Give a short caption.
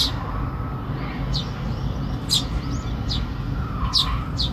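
Eurasian tree sparrows chirping.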